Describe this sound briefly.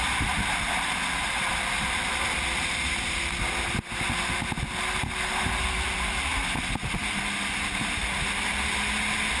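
Sport motorcycle at road speed: steady wind rush over the bike-mounted microphone with the engine running underneath.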